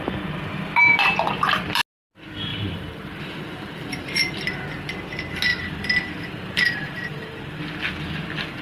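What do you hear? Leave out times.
A plastic ladle clinking and knocking against a glass bowl and drinking glasses as rose milk is ladled and poured, with ice cubes clinking into the glasses in the later part. The knocks come irregularly.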